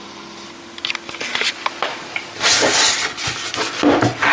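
A shrink-wrapped hockey card box being handled: plastic wrap crinkling and rustling with scattered clicks, and a thump about four seconds in.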